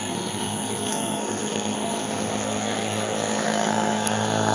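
A small engine running steadily at a constant speed, with a hum that holds one pitch throughout.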